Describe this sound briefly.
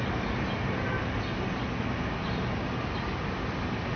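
Distant helicopter, a steady low droning hum that holds its pitch throughout, with faint scattered ticks above it.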